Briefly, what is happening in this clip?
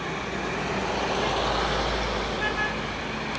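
Road traffic: motor vehicles passing, over a steady engine hum.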